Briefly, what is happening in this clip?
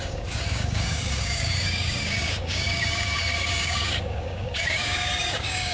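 Electric motors and gearboxes of a Huina RC excavator whining steadily as it tracks and swings its arm, cutting out briefly several times.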